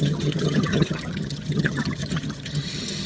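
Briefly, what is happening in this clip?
Scuba regulator breathing heard from underwater.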